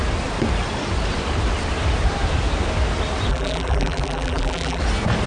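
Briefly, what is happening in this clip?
Outdoor ambience.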